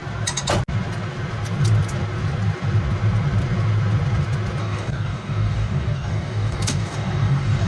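A steady low rumble of kitchen machinery, with two short light clicks of cookware: one a little under half a second in, one near the end.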